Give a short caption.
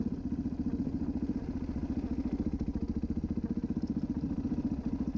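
Dual-sport motorcycle engine running steadily under light throttle as the bike rolls slowly across gravel, with a rapid, even beat of exhaust pulses.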